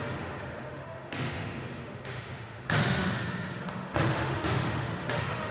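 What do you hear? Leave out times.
Volleyball being struck back and forth in a passing drill: a string of about eight sharp thuds of ball on forearms and hands, echoing around the gym.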